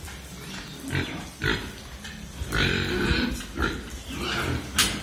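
Pigs grunting during mating as a boar mounts a sow: a few short grunts, with a longer stretch of grunting about three seconds in.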